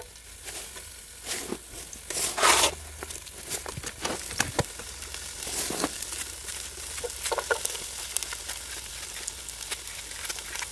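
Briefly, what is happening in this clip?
Food sizzling and frying in a pan, a steady faint crackle.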